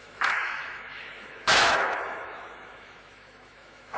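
Two sharp knocks of bochas balls, a lighter one about half a second in and a louder crack just under two seconds in, each ringing out with a long echo.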